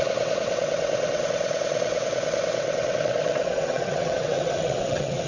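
Jet combination belt and disc sander running steadily with a block of wood held against its horizontal sanding belt, together with a shop dust collector running.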